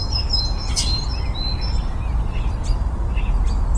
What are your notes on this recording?
Enregistré dans la poubelle de Fiskisland, on entend mouche, oiseaux et bruits forestiers couvert par la route.